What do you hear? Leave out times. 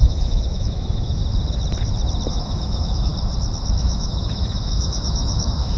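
Wind buffeting the microphone over a steady, pulsing high trill of insects in the grass.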